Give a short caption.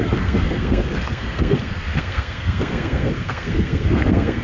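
Wind buffeting the microphone: a steady low rumble and rush that rises and falls slightly in gusts.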